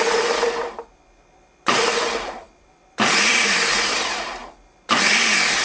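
Ninja Smart Screen Duo blender's 1400-peak-watt motor base pulsing, its blade chopping chickpeas in the pitcher: four short bursts, each starting abruptly and dying away as the blade spins down, with near silence between them.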